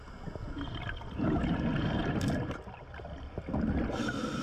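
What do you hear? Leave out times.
Underwater noise at a camera housing on a swimming diver.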